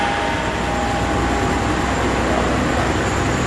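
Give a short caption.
Steady high turbine whine from a Boeing 737-700 standing at the gate, over a continuous rushing hiss.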